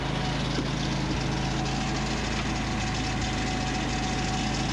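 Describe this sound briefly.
Lucas Mill 618 swing-blade sawmill, driven by its 18 hp Vanguard V-twin engine, running steadily under load as the circular blade rips a board along a lodgepole pine log.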